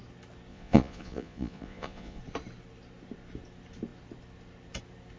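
Hands working the plastic housing of a small box fan, pressing the motor's wire into its molded wire holders: a run of irregular light clicks and taps, the loudest about a second in.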